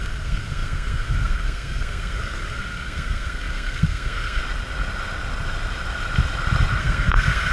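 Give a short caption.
Four-wheel-drive vehicles' engines running at low speed as they drive through flood water, with water sloshing and wind on the microphone.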